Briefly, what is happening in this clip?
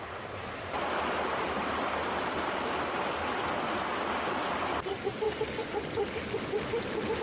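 Whole fish frying in hot oil in a wok over a wood fire, giving a steady, even sizzle.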